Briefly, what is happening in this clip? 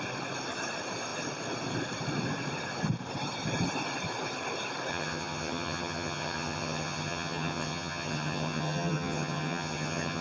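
Thunderstorm at night: a steady rushing of wind on the microphone, with low rumbles.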